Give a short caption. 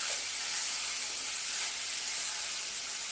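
Diced potatoes frying in oil with a celery, carrot and onion base, sizzling steadily while a wooden spoon stirs them in the saucepan as they brown.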